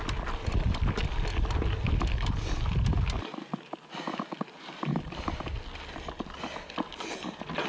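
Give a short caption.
Canyon Grail gravel bike riding over a rough, rocky dirt trail: tyres crunching on gravel and the rigid bike rattling and knocking over rocks.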